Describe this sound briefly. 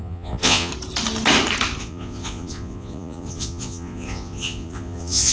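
Potato chips crunching as a toddler and a young monkey chew them: scattered short crackles.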